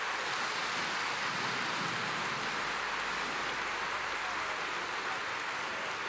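Large stadium crowd applauding: a dense, steady wash of clapping.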